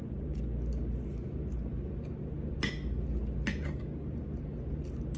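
Metal cutlery clinking against a pan twice, about a second apart, over a steady low hum.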